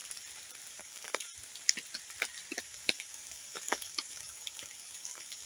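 Rain dripping and pattering on a tarp overhead: irregular single drops, a few a second, over a faint steady hiss.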